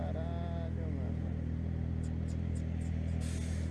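Motorcycle engine running steadily at idle, with a voice calling out briefly near the start, a few sharp clicks around the middle and a short hiss about three and a half seconds in.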